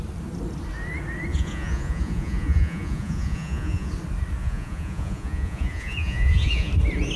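Songbirds chirping and calling in short gliding notes, in two bouts. Under them runs a steady low rumble, with a couple of low thumps that are the loudest sounds.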